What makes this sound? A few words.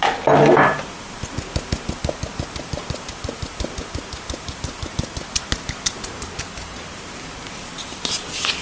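sieve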